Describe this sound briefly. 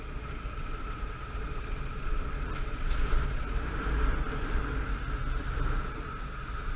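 Off-road motorcycle ridden along a rough dirt track: a steady engine and riding noise under heavy wind rumble on the bike-mounted camera's microphone.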